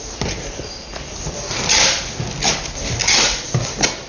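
Notched trowel scraping flooring adhesive across an OSB subfloor: a handful of faint swishing strokes, starting about halfway through.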